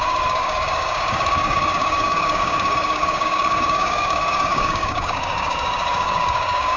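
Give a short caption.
Axial Yeti XL RC truck's electric motor and gear drivetrain whining steadily as it drives.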